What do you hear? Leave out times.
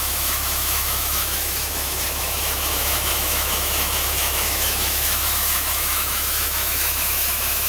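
Dry shelled corn pouring in a steady rushing stream down into a grated pit, over a low machine hum.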